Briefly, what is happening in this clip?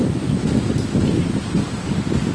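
Wind buffeting an outdoor microphone: an uneven, gusting low rumble.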